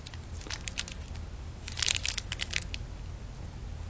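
Silver wrapper of a 3 Musketeers candy bar crinkling as it is handled. There are a few crackles near the start and a denser burst of crinkling about two seconds in.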